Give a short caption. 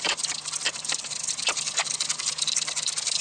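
Hands handling a raw pork loin in a stainless-steel roasting pan: soft rustling with several sharp clicks and taps of meat and fingers against the metal.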